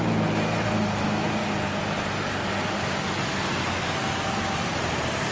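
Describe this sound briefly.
Truck engines running in traffic over steady road noise.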